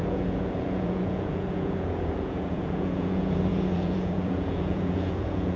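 Steady low machinery drone with a deep hum, its lower note growing a little stronger about halfway through.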